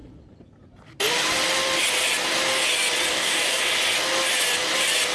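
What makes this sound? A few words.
angle grinder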